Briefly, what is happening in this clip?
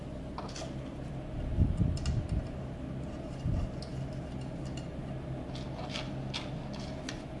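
Small M2.5 screws and brass standoffs clinking as they are fitted by hand into a kit's base plate, with a few duller knocks as the plate is handled on the table. A steady low hum runs underneath.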